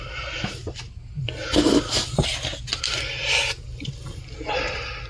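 Comic books being handled and drawn out of a cardboard box: soft rustling and scraping of paper against cardboard, with a few light knocks, coming in short spells about two seconds in, around three seconds in and again near the end.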